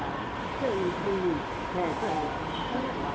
Ln., Sec., Xingnan Rd., Zhonghe Dist., New Taipei City - Old woman
Old woman, Traffic Sound, Small park, Birds singing
Sony Hi-MD MZ-RH1 +Sony ECM-MS907